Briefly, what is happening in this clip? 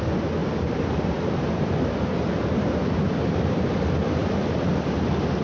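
Creek water rushing and splashing over shallow cascades on layered rock ledges.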